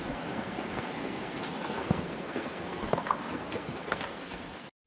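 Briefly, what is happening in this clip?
Water of a small rocky mountain stream rushing and splashing, a loud steady hiss with a few sharp clicks.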